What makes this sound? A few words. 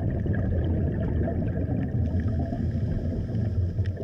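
water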